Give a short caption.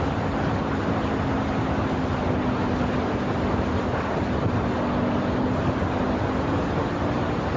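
Wind buffeting the microphone over the steady running of a Can-Am XMR 1000 ATV's V-twin engine at riding speed, the engine note dipping and rising a couple of times.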